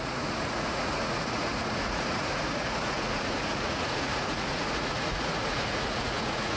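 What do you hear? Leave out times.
Waterfall and cascades on a mountain creek swollen by heavy rain, water rushing steadily over rock.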